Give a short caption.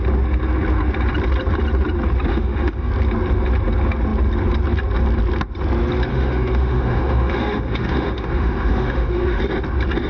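XY 1100R 4x4 buggy's engine running hard at race pace, heard onboard, its pitch rising and falling as the driver accelerates and lifts.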